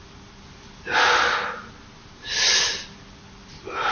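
A man breathing hard through his press-ups: two forceful breaths, about a second in and just before the three-second mark, with a third starting right at the end, each timed with a lowering or a push.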